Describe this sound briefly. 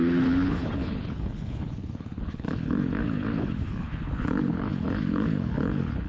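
Motocross bike engine revving as the rider rides the practice track, its pitch climbing and dropping again and again through the gears. Heard close from the rider's helmet.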